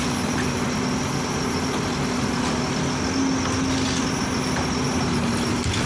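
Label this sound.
garbage truck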